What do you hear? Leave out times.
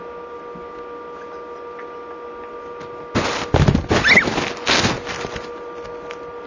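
Packaging foam rubbing and crackling against the camera in two bursts of scraping and squeaking.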